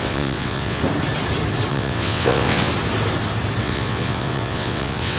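Automatic book box assembly machine running: a steady machine hum with several short hisses and clicks as its pneumatic cylinders and grippers work, the strongest hisses about two and five seconds in.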